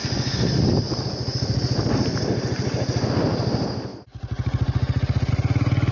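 Motorcycle running at riding speed, a dense pulsing low rumble, with a steady high tone over it in the first half. About halfway through the sound breaks off and cuts straight to another stretch of riding.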